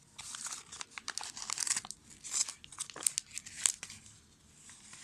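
A card pack's wrapper crinkling and tearing as it is handled and cut open with scissors, in irregular rustles and sharp crackles that die down near the end.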